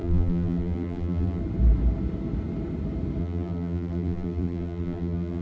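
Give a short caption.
Boeing 737-800 cabin noise heard from a window seat over the wing: the CFM56-7B jet engines' steady low rumble and hum while the aircraft taxis.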